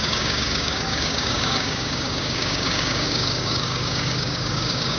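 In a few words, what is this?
freight train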